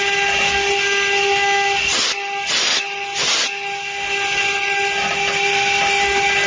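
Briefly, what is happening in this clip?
SD-1325 stone CNC engraving machine carving a stone slab under water coolant: a steady high spindle whine over a constant hiss of cutting and spraying water.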